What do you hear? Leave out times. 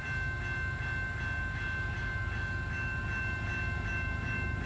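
Freight train approaching from a distance behind two Kansas City Southern diesel locomotives, a steady low rumble.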